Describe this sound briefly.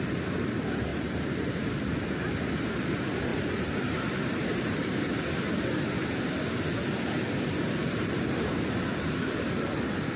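Pacific Ocean surf washing onto the beach, a steady rushing noise.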